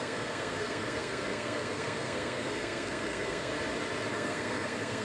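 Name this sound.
train ventilation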